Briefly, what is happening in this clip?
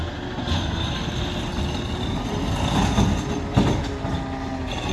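McNeilus automated side-loader garbage truck working the street: its diesel engine runs and revs with a wavering whine, air brakes hiss, and there are several sharp knocks, the loudest late on.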